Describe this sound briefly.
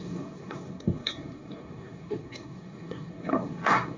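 A toddler chewing food with soft, wet mouth clicks, over a faint steady hum.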